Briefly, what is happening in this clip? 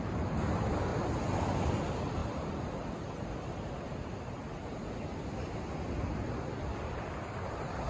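Small Black Sea waves breaking and washing up a sandy shore.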